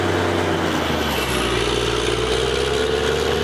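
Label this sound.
drilling rig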